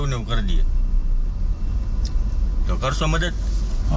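Steady low rumble of a car on the road, heard inside the cabin, with men's voices briefly at the start and about three seconds in.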